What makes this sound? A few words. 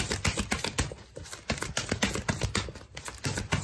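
playing cards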